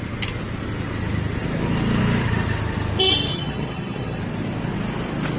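Steady road traffic noise, with one short toot of a vehicle horn about three seconds in.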